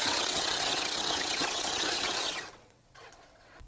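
Radio-controlled Axial Capra rock crawler driving over sand and rock: its small brushless electric motor and drivetrain running with the tyres scrabbling through sand, cutting off suddenly about two and a half seconds in.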